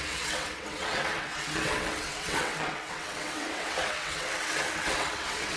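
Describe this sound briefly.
Small electric combat robots' drive motors whining as they drive around the arena, with a few knocks.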